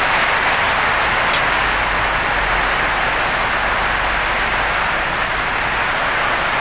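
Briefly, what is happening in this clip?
Steady hiss of rain falling on the garden and porch roof.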